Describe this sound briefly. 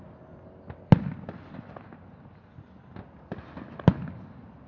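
Aerial fireworks shells bursting, sharp bangs at irregular intervals.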